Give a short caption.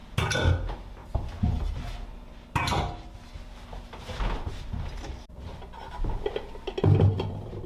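Kitchenware being handled and set down.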